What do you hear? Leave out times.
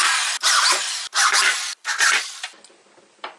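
Power drill driving screws into wood in four short bursts.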